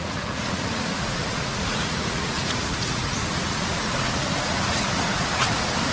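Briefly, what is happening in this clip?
River water rushing steadily over rocks, growing slightly louder, with a few faint ticks.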